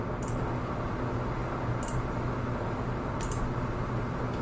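Computer mouse button clicking faintly, four times, the last two as quick double clicks, over a low steady hum.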